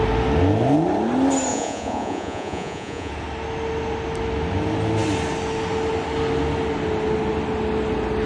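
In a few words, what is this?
car engine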